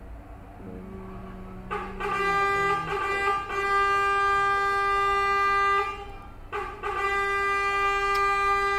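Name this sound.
vehicle horn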